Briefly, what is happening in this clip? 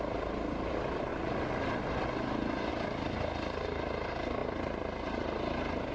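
Airbus H135 twin-turbine helicopter hovering low just after lift-off and climbing away overhead: steady rotor and turbine noise with a thin high whine.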